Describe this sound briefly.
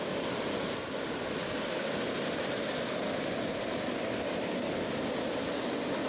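Ocean surf breaking and washing up the beach: a steady rush that swells and eases as the waves come in.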